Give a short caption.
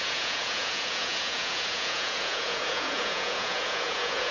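Steam locomotive hissing steadily and loudly.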